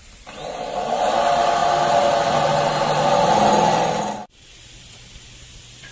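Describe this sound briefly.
Cordless drill running under load.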